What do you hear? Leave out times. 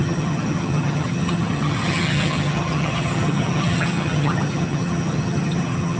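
Steady low rush of a gas stove burner heating a large aluminium pot of sugar water.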